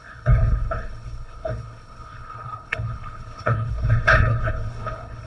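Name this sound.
goal frame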